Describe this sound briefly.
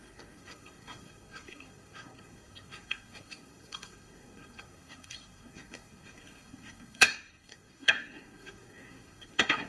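Metal spoon scraping and clinking against a ceramic plate while scooping rice, with close-up chewing between the scoops.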